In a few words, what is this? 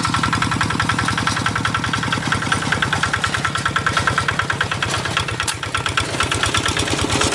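engine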